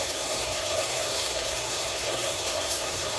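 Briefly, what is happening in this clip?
Power hacksaw running and cutting through a thick round metal bar.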